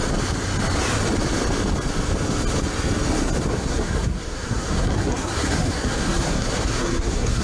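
Honda XRE 300's single-cylinder engine running steadily while riding through slow traffic, mixed with wind buffeting on the microphone.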